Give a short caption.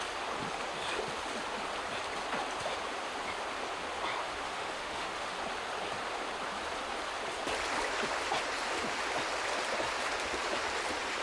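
Shallow stream flowing over stones.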